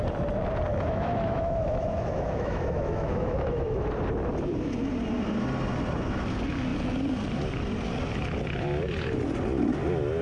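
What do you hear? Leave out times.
Racing engine running hard.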